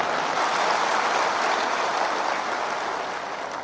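Large audience applauding, a steady even clapping that eases off a little near the end.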